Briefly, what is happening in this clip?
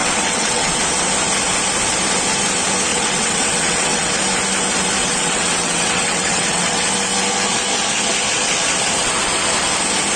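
Woodworking cutting machine running steadily with a constant hum, its cutter working through wooden blocks held in a clamp jig.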